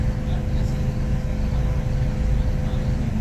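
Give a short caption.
Steady low rumble of an idling car with a faint steady hum, heard from inside the car's cabin.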